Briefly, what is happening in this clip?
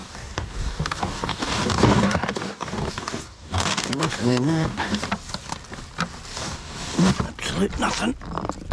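Household trash being rummaged through by hand in a plastic bin: plastic bags and wrappers rustling and crinkling, and bottles and packaging knocking together in many short sharp bursts. A man's voice is heard briefly a few times, without clear words.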